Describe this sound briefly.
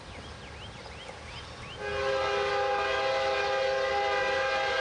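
Multi-chime air horn of an approaching BNSF GE Evolution-series locomotive sounding two long blasts, a chord of several steady tones.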